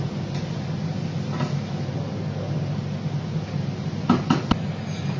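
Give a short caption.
Beetroot pieces frying in oil in a small pan, stirred with a spatula that scrapes and clicks against the pan.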